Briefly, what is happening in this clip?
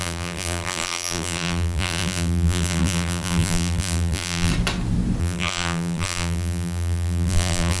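Small plastic Lego pieces clicking and rattling as they are picked up, sorted and handled on a tabletop: irregular sharp clicks.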